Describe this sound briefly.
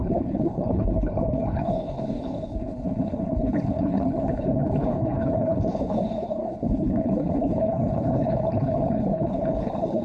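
Scuba diver's regulator breathing underwater.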